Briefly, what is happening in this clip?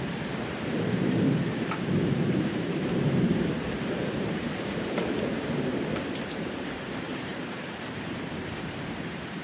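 Steady heavy rain pattering down during a thunderstorm, with low rolls of thunder.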